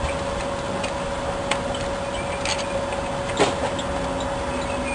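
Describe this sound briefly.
Electric drill chucked onto a modified distributor shaft.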